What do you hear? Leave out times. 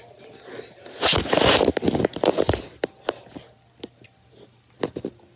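Someone eating a burger close to the microphone: bites and chewing, with crinkling and scraping from handling the food and the phone. The sounds come in scattered, irregular bursts.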